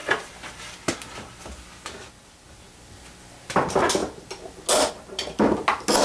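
Metal F-style bar clamps being set on a glued-up board lamination: a few light clicks, then several sharp metal clanks and rattles in the second half as the sliding jaws are pushed along the bars and tightened.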